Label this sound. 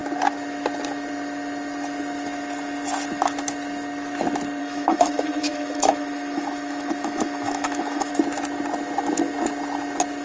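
food preparation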